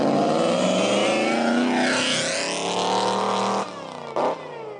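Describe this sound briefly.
Supercharged 3.4-litre DOHC straight-eight of a 1934 Mercedes-Benz W25 Grand Prix car accelerating hard.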